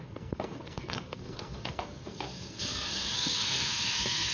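A few light knocks of handling, then about three seconds in a sudden loud sizzle as a seasoned crappie fillet is laid into hot butter in a frying pan. The sizzle keeps on steadily.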